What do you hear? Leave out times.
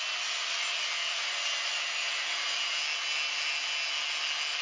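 Angle grinder with a flap disc grinding a 52100 carbon-steel knife blank: steady grinding with the motor's whine wavering and a few brief dips where the load changes.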